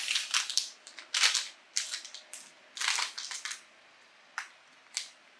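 Plastic gummy-candy pouch (Kanro Asoboni Gummy Animal World) crinkling and tearing open in a run of sharp rustles, thinning to a couple of single crackles near the end.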